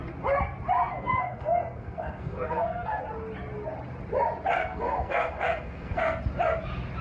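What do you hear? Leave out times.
Dogs barking in short, scattered bursts.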